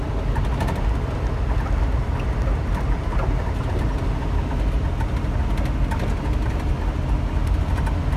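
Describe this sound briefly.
Tour jeep driving uphill, heard from inside the cabin: a steady low rumble of engine and tyres, with occasional light knocks.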